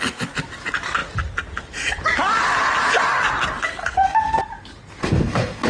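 A young woman laughing in short, rapid bursts.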